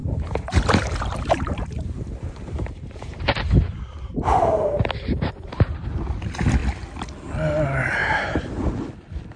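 Knocks, clicks and rustling of a landing net and fishing gear being handled in a kayak, with water sloshing.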